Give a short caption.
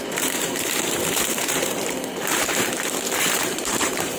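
Thin clear plastic bags crinkling and rustling in quick, irregular bursts as hands pull them open and move the wrapped plastic model-kit parts runners around.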